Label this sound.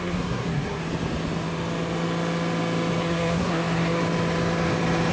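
winch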